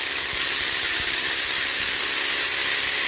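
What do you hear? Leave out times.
Corded hammer drill with a half-inch masonry bit boring an anchor hole into a concrete floor, running steadily with a motor whine.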